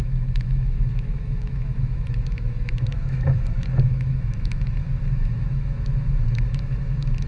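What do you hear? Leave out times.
Dodge Power Wagon pickup driving up a snowy, slushy trail, heard through a hood-mounted camera: a steady, loud low engine and tyre rumble with many scattered short clicks and ticks.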